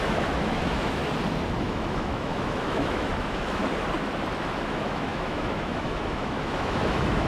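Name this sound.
ocean waves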